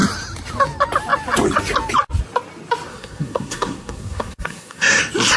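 Hearty laughter from a man, broken into strings of short, quick bursts that sound almost like clucking. It swells into louder, wavering high whoops near the end.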